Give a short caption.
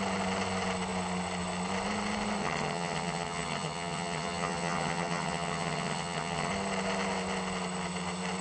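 ST360-frame quadcopter's electric motors and propellers buzzing steadily in flight, heard close up from its onboard camera, with a thin high whine alongside.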